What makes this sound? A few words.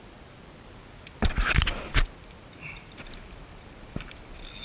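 knock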